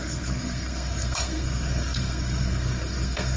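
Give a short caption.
A few sharp clicks and taps of hard plastic parts on a toy patrol boat being handled and fitted together by hand.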